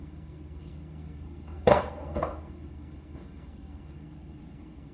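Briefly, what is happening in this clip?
Kitchen cookware and utensils clanking.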